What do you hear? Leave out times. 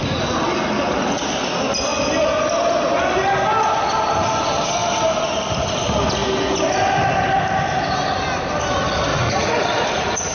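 Handball match play in a sports hall: the ball bounces on the court floor in repeated short thuds, with players' shouts and calls echoing throughout.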